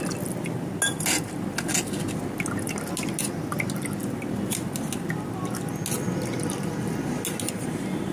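A steel spoon pressing and scraping wet chopped herbs against a stainless steel mesh strainer, squeezing their juice out, with scattered light clicks of metal on metal.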